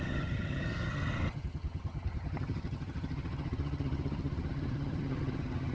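Adventure motorcycle engine running while riding a dirt trail. About a second in, the sound changes abruptly to a lower, evenly pulsing engine note.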